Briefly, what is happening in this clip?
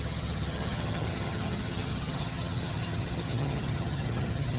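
Small engine of a ride-on backyard-railway diesel-outline locomotive running steadily as the train rolls along the track.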